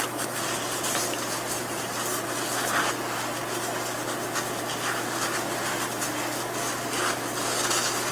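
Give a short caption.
Soft rustling and crinkling of bandage wrap and an absorbent pad as a cat's splinted foreleg is bandaged by hand, with small irregular ticks throughout over a steady low hum.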